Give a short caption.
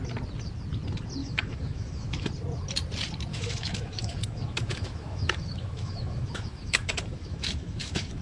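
Seashells, mostly clam shells, clicking and clattering against each other and the wood as they are set by hand into a hollow in a wooden board.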